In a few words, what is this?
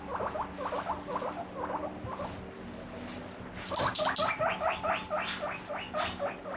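guinea pig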